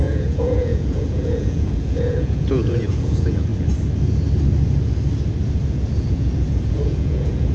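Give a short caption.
Steady low rumble of an ES2G Lastochka electric train running, heard from inside the passenger car.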